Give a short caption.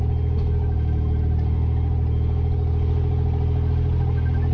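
A Mitsubishi Pajero's engine runs steadily under load, heard from inside the cab, as it backs up towing a stuck pickup on a tow strap.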